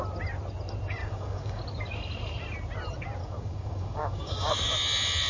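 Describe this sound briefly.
Geese honking faintly: a run of short calls.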